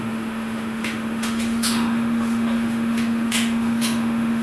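A few sharp clinks and knocks of crockery and utensils being handled on a kitchen counter, about five in all, the loudest about three and a half seconds in, over a steady low hum.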